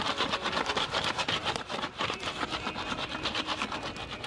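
Jiffy Pop foil popcorn pan being shaken over a campfire: a fast, rhythmic rattle and scrape, with the kernels not yet popping. It cuts off suddenly near the end.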